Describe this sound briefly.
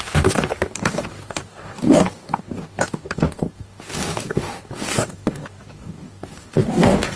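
Hands rummaging through a box of plastic toys and empty plastic bottles: items clattering, scraping and crinkling against each other, with frequent sharp knocks.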